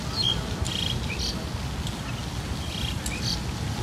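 Small birds chirping, short high calls several times, over a steady low rumble.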